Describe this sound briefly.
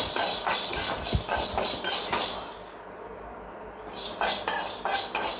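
A slotted metal spoon stirring and scraping split chana dal as it roasts in an aluminium kadai: many small clicks, rattles and scrapes of metal and lentils against the pan.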